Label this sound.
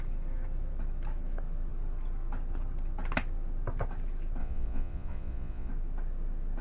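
playing cards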